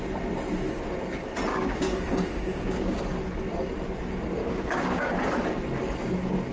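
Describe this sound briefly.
Passenger train running along the track, heard from its last carriage: a steady rumble of wheels on rail.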